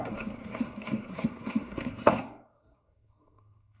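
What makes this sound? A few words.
sewing machine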